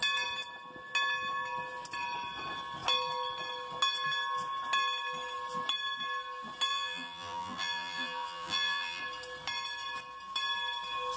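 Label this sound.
steam whistle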